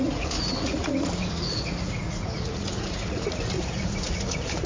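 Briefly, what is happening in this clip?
Flock of Iraqi and Iranian high-flyer pigeons in their loft.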